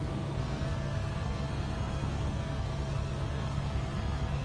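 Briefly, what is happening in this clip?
Helicopter in flight heard from inside the cabin: a loud, steady low drone of engine and rotor, with a few thin, steady whining tones above it.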